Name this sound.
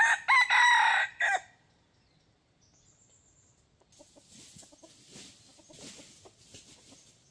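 junglefowl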